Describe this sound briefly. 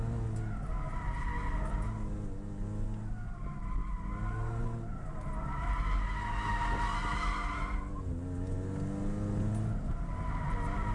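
Toyota Yaris B-Spec's four-cylinder engine revving up and down, heard from inside the cabin, with the tires squealing in repeated swells as the car slides in oversteer on a skid pad.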